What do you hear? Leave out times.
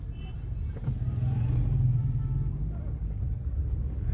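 Busy street traffic heard from inside a slowly moving car: a steady low rumble of engines and road noise.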